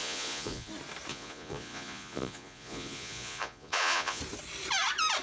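Styrofoam incubator body being worked out of its cardboard box: scraping and rustling of foam against cardboard, with a loud scrape about three and a half seconds in and a couple of high wavering squeaks of foam rubbing just after.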